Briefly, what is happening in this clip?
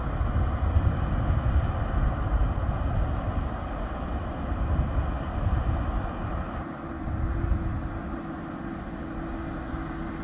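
Saab 340B turboprop, with its GE CT7 engine running on the ground: a steady engine and propeller drone over a low rumble.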